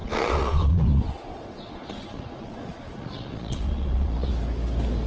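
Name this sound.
clang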